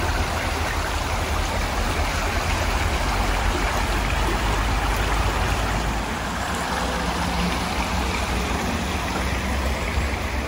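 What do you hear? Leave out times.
A shallow woodland stream flowing over stones: a steady, gentle rush of water, with a low rumble underneath.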